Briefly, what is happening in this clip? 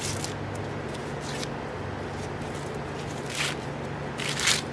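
Ears of fresh sweet corn being shucked by hand: husks torn and peeled back in irregular crackling, ripping rustles. A steady low hum runs underneath.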